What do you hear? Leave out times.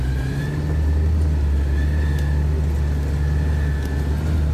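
A 4x4's engine heard from inside the cab, working at low speed off-road, its note stepping up and down as the throttle is worked. A thin high whine runs over it for much of the time.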